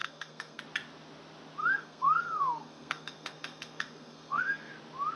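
Green-cheeked conure whistling a two-note whistle, a rising note then a falling one, twice. Each whistle is preceded by a run of about six quick, sharp clicks in about a second.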